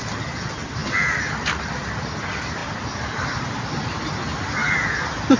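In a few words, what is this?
dog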